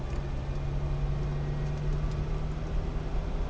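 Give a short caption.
Car driving along a motorway.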